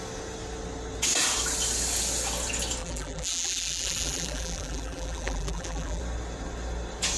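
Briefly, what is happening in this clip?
Flush cycle of a Metro-North M7 railcar toilet with a stainless-steel bowl.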